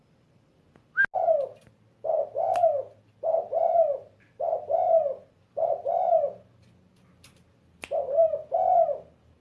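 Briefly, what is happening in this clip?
Spotted dove (derkuku) cooing.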